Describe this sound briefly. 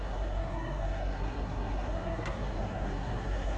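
Class 60 diesel locomotive with an eight-cylinder Mirrlees engine approaching and passing under power.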